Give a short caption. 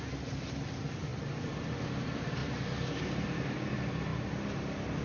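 A steady low mechanical hum, like a motor or engine running.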